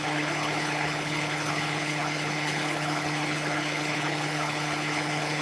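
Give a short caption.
Manual metal lathe running with a steady hum while the chuck spins and a tool cuts a thin steel rod for a firing pin.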